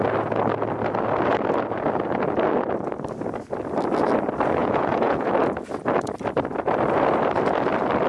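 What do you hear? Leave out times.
Wind buffeting the microphone.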